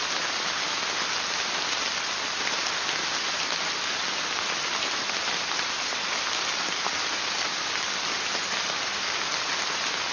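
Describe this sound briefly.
Steady rain, an even wash of falling rain with faint scattered drop ticks and little low rumble.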